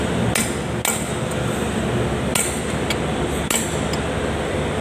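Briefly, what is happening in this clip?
A hammer striking a long steel punch held against a tractor's propeller shaft coupling: about eleven sharp metal-on-metal blows at uneven spacing, each with a short ring.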